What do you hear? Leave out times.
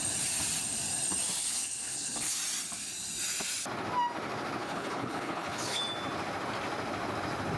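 Narrow-gauge steam tank locomotive No. 762 'Lyn' moving slowly alongside, hissing steam at its wheels with a regular pulsing beat, growing louder as it draws near.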